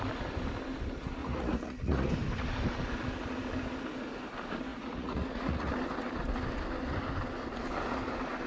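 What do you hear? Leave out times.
Wind buffeting a GoPro microphone as a 2016 Ibis Mojo HD3 mountain bike rolls fast down dirt singletrack. The tyres make a steady rushing noise, with occasional sharp knocks and rattles from the bike over bumps.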